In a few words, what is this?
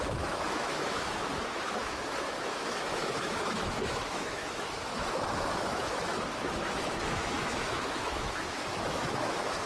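ocean waves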